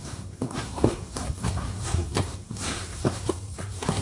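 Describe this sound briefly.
Cocker spaniel puppy scuffling and chewing in its fabric dog bed: irregular scratching and rustling of the fleece lining and cover as it rolls and tugs at the torn rim, over a steady low hum.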